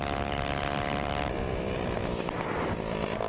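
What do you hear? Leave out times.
Minibike's Honda GX160 single-cylinder four-stroke engine running hard at high revs, heard from the bike itself.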